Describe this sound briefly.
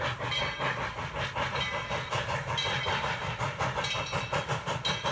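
Tweetsie Railroad No. 12, a 4-6-0 steam locomotive, working hard with a fast, even beat of exhaust chuffs.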